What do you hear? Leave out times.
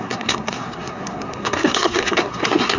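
Tackle boxes and lures being handled.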